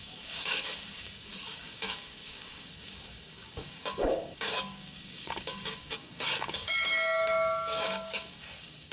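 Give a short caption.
Clicks and knocks of kitchen utensils.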